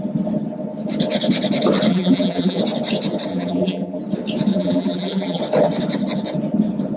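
Felt marker nib scrubbing back and forth across kraft paper in quick shading strokes, a dry rasping rub. Two runs of strokes, each a couple of seconds long, with a short pause between them.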